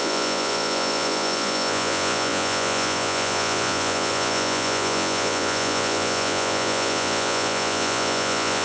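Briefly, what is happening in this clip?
Steady rush and whine of a KC-130J's turboprop engines running on the ground with the cargo ramp open.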